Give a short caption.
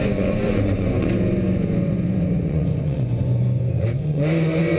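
Spec Miata's four-cylinder race engine heard from inside the cabin under full race load, climbing in pitch through the gears.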